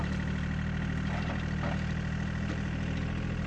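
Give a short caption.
Hitachi EX30 mini excavator's diesel engine running steadily, close up from the operator's seat, with a steady high whine over it. Scattered sharp knocks and crackles come as the bucket scrapes and digs through dry grass and brush.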